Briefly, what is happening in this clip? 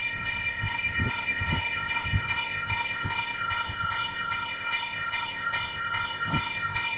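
Railway level-crossing warning bells ringing continuously, a rapid steady ringing over a low rumble. They are sounding while the booms are down and the red lights flash, warning of an approaching freight train.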